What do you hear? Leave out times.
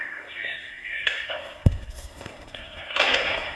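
Recorded audio played back through a handheld recorder's small speaker: thin and tinny.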